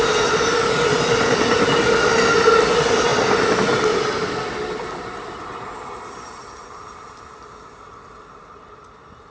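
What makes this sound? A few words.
passenger train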